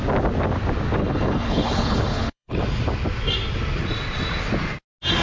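City bus running along a road, heard from inside: engine rumble and road noise, briefly cut off twice where the footage is edited.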